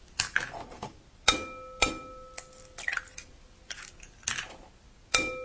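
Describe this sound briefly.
Raw eggs cracked one after another against the rim of a glass mixing bowl: sharp taps and shell cracks as the eggs are broken and pulled apart.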